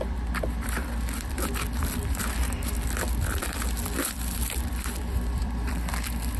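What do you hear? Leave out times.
Wrapping around a parcel being cut and torn open by hand: irregular crinkling and crackling with scattered sharp clicks, over a steady low hum.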